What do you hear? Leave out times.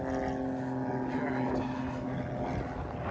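Electric dirt bike's QS273 mid-drive motor whining with a stack of steady tones as the bike moves off.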